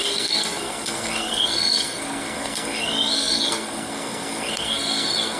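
Juvenile African harrier-hawk (gymnogene) calling: four high, thin whistles, each sliding upward and then levelling off, under a second apiece and evenly spaced. A single sharp click cuts in once, about three-quarters of the way through.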